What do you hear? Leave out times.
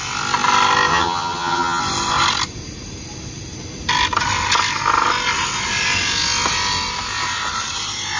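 A plastic tail light housing ground against a small abrasive disc on a bench grinder's spindle: a loud scraping grind in two spells.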